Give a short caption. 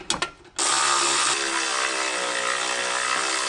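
Cordless electric ratchet running, driving in a bolt.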